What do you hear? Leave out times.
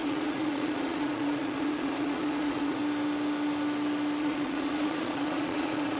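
Steady machinery noise of an automated polyurethane pouring line: a continuous hum with one strong steady low note under a hiss.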